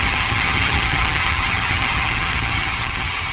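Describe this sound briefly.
Sidecar motorcycle riding at speed.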